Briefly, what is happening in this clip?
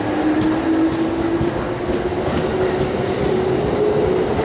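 Kintetsu limited express electric train pulling out of the station.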